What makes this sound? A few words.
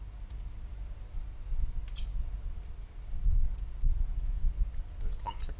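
computer keyboard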